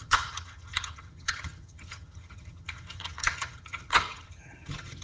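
Plastic parts bag crinkling and crackling as it is handled and opened, a run of irregular sharp crackles with the loudest a little after four seconds in.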